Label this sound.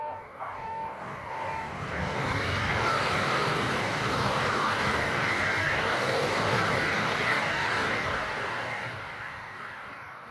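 train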